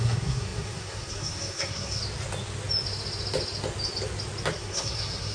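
A few sharp little clicks as ribbon-cable connectors are pressed onto a Samsung Galaxy S1 i9000's logic board, over a low steady hum. From about a second in, runs of faint, rapid, high chirps.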